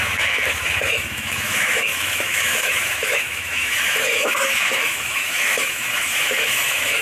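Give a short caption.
Metal spatula scraping and stirring a thick onion-and-poppy-seed masala in a metal kadai, with short repeated scrapes over a steady frying sizzle.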